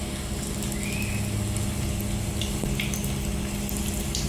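Green-rice-flake (cốm) balls frying in shallow oil in a pan, a quiet sizzle with scattered small crackles over a steady low hum. One sharp click about three seconds in.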